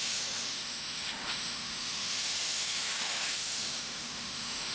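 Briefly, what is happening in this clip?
Pressure washer jet blasting wooden deck boards: a loud, continuous hissing spray that swells and dips as the nozzle sweeps across the wood, over a steady low hum.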